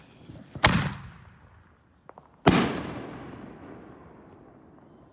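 Two loud aerial firework bursts about two seconds apart, each bang trailing off in a long echo, then a few faint crackles near the end.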